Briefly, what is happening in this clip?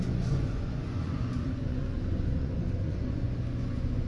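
Volvo B290R city bus with Marcopolo Gran Viale body under way, heard from inside the cabin: the rear-mounted six-cylinder diesel runs with a steady low hum under road noise, its pitch shifting slowly with speed.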